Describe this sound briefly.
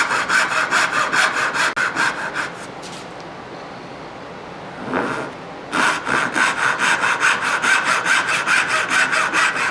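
Hand-sawing dovetail tails in a maple board with a backsaw.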